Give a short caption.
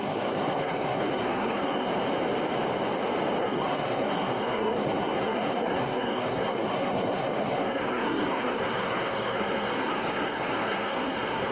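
Fast-flowing stream or river water rushing steadily, a constant hiss and rumble of running water.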